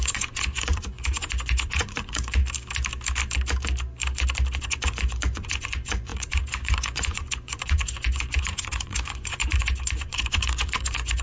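Fast typing on a keyboard: a dense run of key clicks with a few brief pauses, over a low steady hum, cutting off suddenly near the end.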